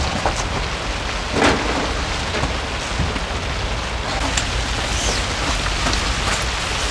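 Heavy rain falling steadily on the tent fabric, heard from inside the tent, with a few light knocks and taps from handling gear, the loudest about one and a half seconds in.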